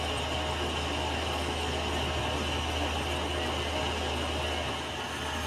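Metal lathe running steadily: a low motor hum with a steady high whine above it.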